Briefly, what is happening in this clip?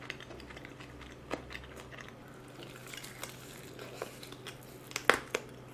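Close-miked biting and chewing of crispy fried chicken drumsticks: scattered crunches and crackles of the breaded skin with wet chewing between them.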